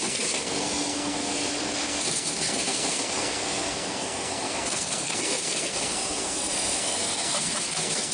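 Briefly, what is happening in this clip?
Automatic corrugated-cardboard partition assembling machine running.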